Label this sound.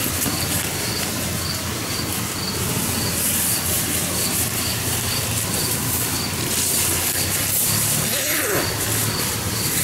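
footsteps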